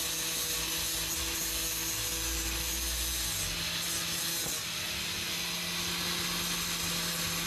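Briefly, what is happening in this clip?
A corded handheld power tool runs steadily against the steel hub of a tractor wheel disc. Its motor whine holds a steady pitch under a rough scraping rasp.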